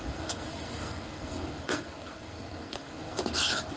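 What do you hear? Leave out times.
Metal fork clinking against a plate while eating.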